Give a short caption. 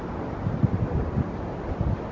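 Low, uneven rumbling and buffeting from a car ride and wind on the microphone.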